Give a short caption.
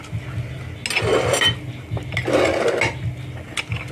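Metal spoons and forks scraping and clinking against ceramic plates and bowls during a meal.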